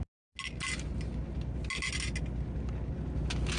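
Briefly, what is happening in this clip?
Rose quartz stone beads clinking and rattling against glass dishes as they are tipped and dropped in by hand.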